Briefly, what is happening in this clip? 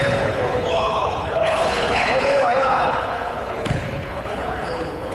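A basketball bouncing on a wooden gym floor in short repeated impacts, among players' voices.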